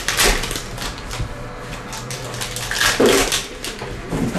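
Foil trading-card packs crinkling and tearing open, with cards sliding against each other, in three short rustles: near the start, about three seconds in, and just before the end.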